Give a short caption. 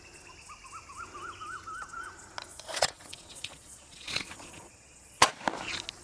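Break-barrel .177 air rifle being loaded and fired: a few sharp clicks from the action.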